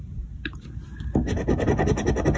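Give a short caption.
A large coin scraping the coating off a scratch-off lottery ticket: a light tap.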